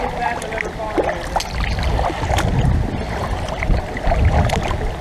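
Kayak paddle strokes: the blade dipping and dripping in the water, with scattered small clicks and splashes over a low rumble.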